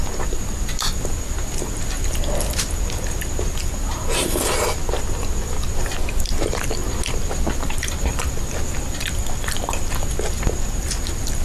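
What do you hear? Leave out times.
Close-miked eating by hand: fingers squishing and mixing rice with curry on a plate, and wet chewing and mouth clicks, with a few louder sharp clicks along the way.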